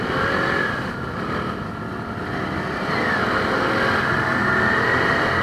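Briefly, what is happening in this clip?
Motorcycle engines on a slow group ride, heard from on board one of the bikes; the nearest engine's revs rise and fall several times as it pulls away and eases off.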